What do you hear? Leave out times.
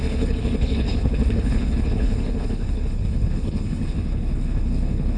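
Fishing boat's engine running steadily with a low drone.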